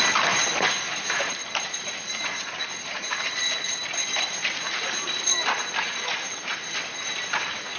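Footsteps of hard-soled shoes on a pavement: a quick run of clear steps in the first second, then fainter, scattered steps over a quiet background with a thin steady high whine.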